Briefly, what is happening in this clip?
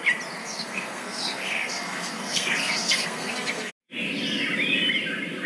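Yellow-fronted canaries (Mozambique canaries) singing: a rapid, continuous twitter of short rising and falling chirps over steady outdoor background noise.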